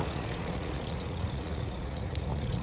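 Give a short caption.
A bicycle riding across the level crossing, faint over a steady low rumble of outdoor background noise.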